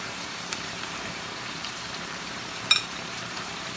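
Steady sizzling hiss of beef cooking in a baking tray on a gas burner, with a few soft taps as potato slices are laid in and one sharp, ringing clink about three seconds in.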